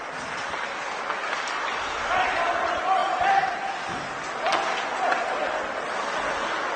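Ice hockey play sounds in an arena without a crowd: a steady low rink noise with a few sharp knocks of stick, puck or boards, and a drawn-out voice call about two seconds in.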